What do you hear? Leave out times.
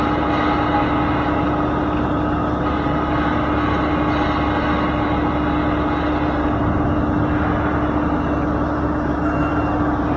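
Large boring machine running steadily, its spindle-mounted cutter with APKT carbide inserts machining the bore of a thick steel sleeve under flowing coolant. It gives a continuous machine hum with a constant low tone.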